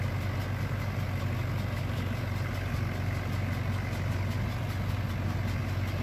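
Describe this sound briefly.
Massey Ferguson 180 tractor engine running steadily under load as it pulls and drives a Deutz-Allis GP2.30 round baler, mixed with the steady running of the baler's machinery.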